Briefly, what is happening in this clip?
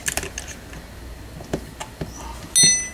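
Small clicks and knocks of hands working a tripod leg-lock joint.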